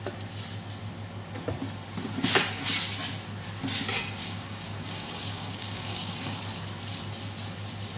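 Kitchen sink tap running over a knife being rinsed: a steady splash of water through the second half that stops shortly before the end. Before it, a few clinks and knocks of the knife and dishes on the counter.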